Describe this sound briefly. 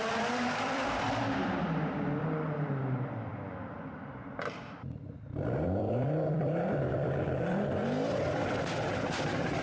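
Car engine at high revs winding down.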